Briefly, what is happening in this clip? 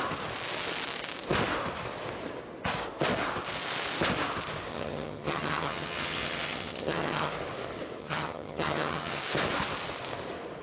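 Aerial fireworks firing in quick succession.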